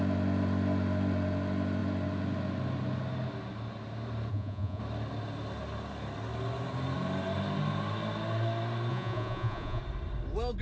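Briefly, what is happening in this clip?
Ferrari 360's V8 running on the move, heard from inside the cabin.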